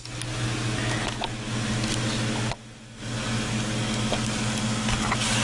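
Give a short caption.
A steady low hum with a few sharp clicks and knocks of handling scattered through it.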